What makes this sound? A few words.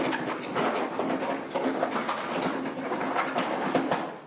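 rummaging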